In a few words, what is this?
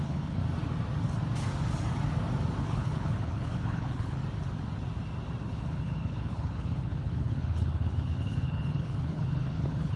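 vehicle engine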